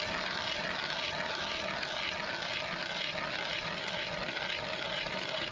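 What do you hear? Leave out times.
Loud, steady rustling from fur or clothing rubbing against a body-worn camera's microphone while walking over snow.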